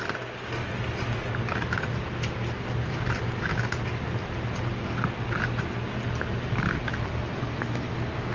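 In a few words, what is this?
dog chewing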